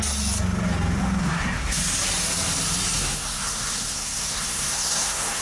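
Compressed-air spray gun hissing steadily as it sprays paint, a little louder from about two seconds in.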